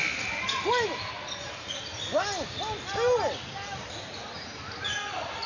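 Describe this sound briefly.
Basketball game in a gym.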